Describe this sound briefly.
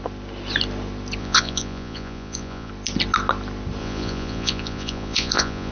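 ASMR mouth sounds made close into a clip-on lavalier microphone: scattered sharp clicks and smacks at an irregular pace, over a faint steady electrical hum.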